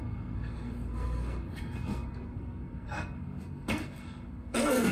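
A man breathing hard between burpee reps, with faint scuffs and a click, then a loud effortful exhale near the end as he drops down into the next rep.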